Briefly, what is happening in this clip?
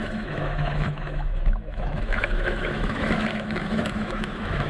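Sound picked up by a camera under water among water plants.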